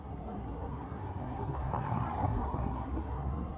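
A car passing on a city street: its road noise swells to a peak about halfway through and then fades, over a steady low traffic rumble.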